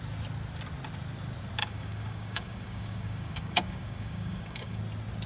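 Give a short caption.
Hand ratchet wrench clicking in quick runs as a fastener is turned on a Mazda Miata's engine.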